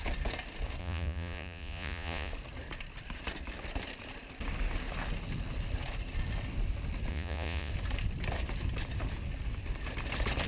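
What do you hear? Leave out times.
Mountain bike ridden fast down a dirt woodland trail, heard from a camera on the rider: a steady low wind rumble on the microphone, with tyre noise on dirt and constant rattling clicks and clatter from the bike over bumps.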